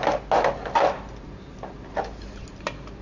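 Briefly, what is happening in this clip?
Hands handling a metal-and-plastic collectible figure and its packaging.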